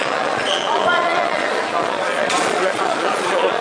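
Voices and chatter echoing in a large sports hall, with a few dull thumps in the first second and a sharp click about two and a half seconds in.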